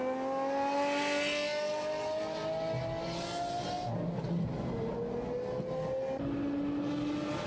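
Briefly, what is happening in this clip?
Lamborghini Aventador V12 engines accelerating hard.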